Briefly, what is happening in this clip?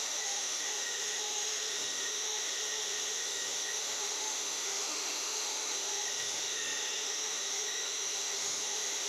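Long-reach pole drywall sander with its dust-extraction vacuum hose running steadily while sanding drywall compound: a loud, constant whine over the hiss of suction.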